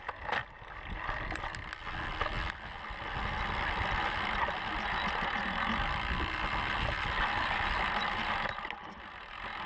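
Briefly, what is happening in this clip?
Mountain bike ridden along a dirt singletrack: steady rushing tyre-and-trail noise with a rumble that rises and falls, and sharp knocks now and then as the bike hits bumps.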